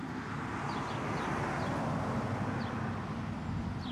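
A vehicle passing on a road: traffic noise swells to a peak about two seconds in and then fades. A few faint bird chirps come in the first half.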